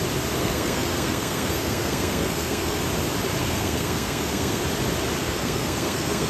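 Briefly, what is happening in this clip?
Waterfall in full flow, white water cascading over rock steps.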